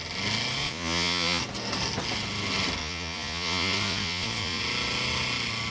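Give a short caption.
Car engine being driven hard on a dirt track, revving up and dropping back again and again as it accelerates and lifts through the corners, over steady road and wind noise.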